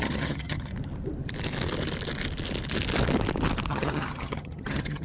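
Wind buffeting an action camera's microphone on an open boat, mixed with the crinkle of a plastic candy bag being handled.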